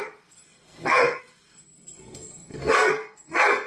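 A dog barking four times, the last two close together: alarm barks at a strange object that frightens it.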